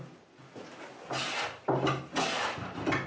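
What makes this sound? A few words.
hand plane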